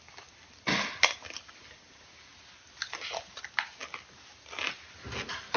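Someone chewing food close to the microphone: a scattering of short, irregular crunchy mouth sounds.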